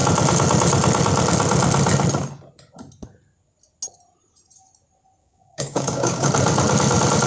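Usha sewing machine stitching a seam in a fast, even run of needle strokes. It stops about two seconds in, falls silent apart from a single click, and starts stitching again about five and a half seconds in.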